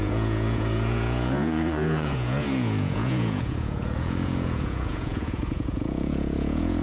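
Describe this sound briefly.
Single-cylinder four-stroke engine of a Honda CRF250R motocross bike under way on a dirt track, pulling steadily through the gears.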